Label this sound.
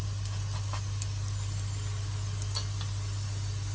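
spatula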